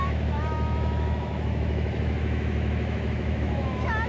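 Boat engine running steadily at idle, a low, even rumble.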